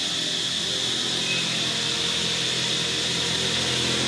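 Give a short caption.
Steady outdoor ambience: a continuous high-pitched drone with a low engine-like hum underneath, unchanging throughout.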